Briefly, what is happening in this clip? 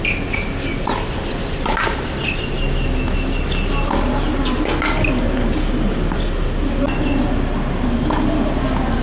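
Tennis rally on a hard court: sharp pops of rackets striking the ball and the ball bouncing, about ten in all, unevenly spaced. Behind them, a steady murmur of distant crowd voices.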